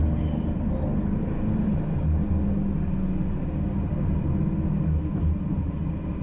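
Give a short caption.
Siemens Combino tram running along the track, heard from the driver's cab: a steady rumble of wheels on rail with a constant motor hum.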